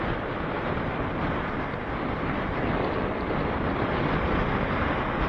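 Steady wind rushing over the microphone of a camera on a motorcycle riding at road speed, a loud even noise with no pitched tone in it.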